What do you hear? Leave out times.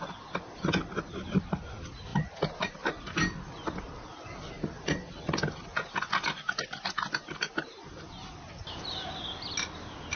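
Light metallic clicks and taps as small parts of a manual chain hoist are fitted onto its hub by hand.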